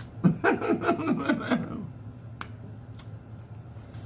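A short burst of laughter, rapid pulses lasting about a second and a half. After it come a few scattered sharp clicks from eating at the table.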